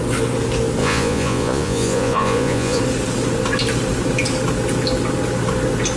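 Wooden spoon stirring milk in a stainless steel Instant Pot inner pot, with faint scrapes and light ticks against the pot and one sharper tap a little under two and a half seconds in, over a steady low hum.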